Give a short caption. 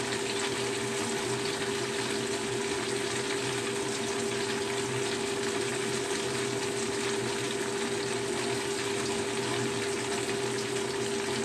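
Tofu frying in hot oil in a black wok: a steady sizzle throughout, with a steady hum underneath.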